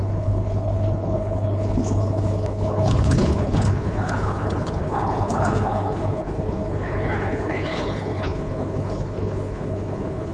Soundscapes > Urban
Berlin - Metro piep
I recorded this while visiting Berlin in 2022 on a Zoom field recorder.
berlin, public-transport, fieldrecorder, germany, traveling